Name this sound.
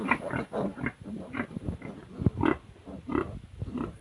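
pig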